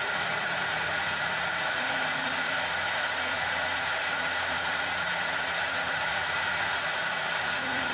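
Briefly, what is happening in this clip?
CNC router spindle running at high speed with a pointed engraving bit cutting into a wooden panel. It gives a loud, steady high whine with hiss from the cutting.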